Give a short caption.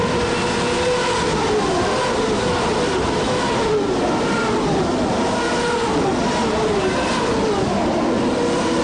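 Several IndyCars' turbocharged V8 engines racing past one after another, their overlapping engine notes rising and falling without a break.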